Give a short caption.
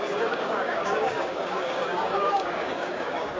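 Chatter of a large crowd: many voices talking over one another.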